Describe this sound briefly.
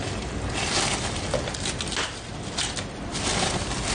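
Plastic cling film crinkling and rustling as it is rolled and tucked around a stuffed chicken breast on a wooden board, with a few sharp clicks along the way.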